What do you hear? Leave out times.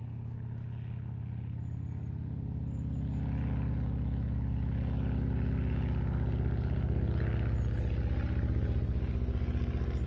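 Propeller airplane flying low overhead.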